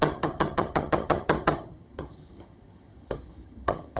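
Pen tip tapping quickly on an interactive display screen, about five sharp taps a second, as dots are stippled onto a drawing; then it goes quieter, with two single taps near the end.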